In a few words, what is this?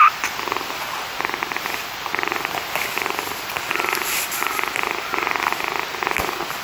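kitten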